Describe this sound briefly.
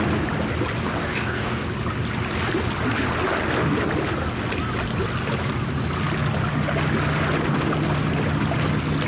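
Distant ship engines giving a steady low hum, over wind and waves on open water.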